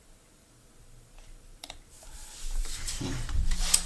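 A single click at a computer desk just before halfway, then a man's breathy exhale into the microphone with a short low hum of the voice near the end.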